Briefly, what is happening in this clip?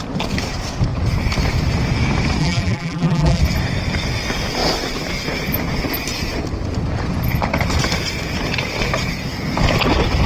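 YT Capra carbon mountain bike descending a dirt trail: tyres rumbling over packed dirt and dry leaves, wind buffeting the microphone, and repeated sharp knocks and rattles of the bike over bumps.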